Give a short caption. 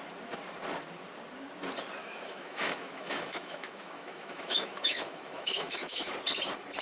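A knife slicing ripe jackfruit bulbs into thin lengthwise strips.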